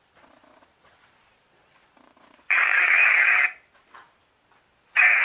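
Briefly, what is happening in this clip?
Necrophonic spirit box app on a smartphone giving out short bursts of radio-like static through the phone's speaker.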